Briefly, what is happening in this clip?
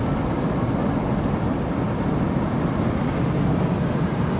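Steady road and engine noise inside a car cruising along a highway, an even low drone with no change in speed.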